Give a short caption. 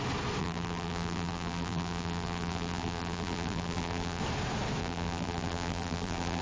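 Rostselmash DON-1500B combine harvester running at close range while cutting wheat: a loud, steady mechanical din with a low hum.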